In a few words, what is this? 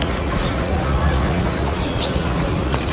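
insect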